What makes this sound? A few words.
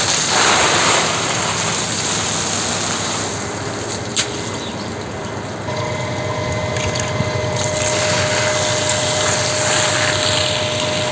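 water spray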